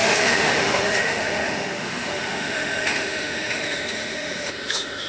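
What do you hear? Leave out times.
Tractor's diesel engine running under load as it pulls a disc harrow through stubble.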